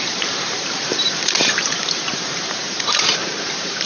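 Two camera shutter clicks, about a second and a half apart.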